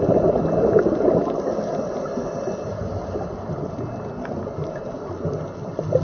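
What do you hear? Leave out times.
Underwater bubbling and muffled rushing water.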